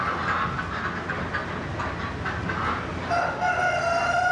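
A rooster crowing once: one long call that starts about three seconds in.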